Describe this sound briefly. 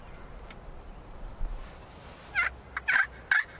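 Wild turkeys gobbling, in several bursts of rapid, evenly repeated notes with short pauses between them.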